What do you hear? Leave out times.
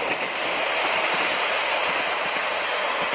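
A two-car KiHa 47 diesel railcar set passing through a station without stopping.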